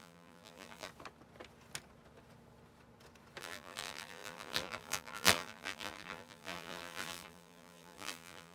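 Plastic food packaging crinkling and rustling as it is handled, with scattered clicks and one sharp knock about five seconds in.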